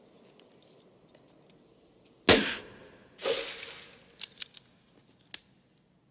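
A sudden loud bang, then about a second later a second crash with a metallic ring that dies away, followed by a few sharp clicks.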